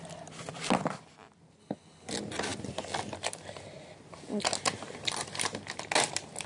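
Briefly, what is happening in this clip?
Chip bag crinkling and rustling as it is handled, with irregular sharp crackles.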